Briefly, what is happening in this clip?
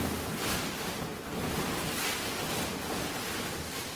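Large plastic bags rustling and crinkling as they are handled and emptied, with a continual crackle of plastic.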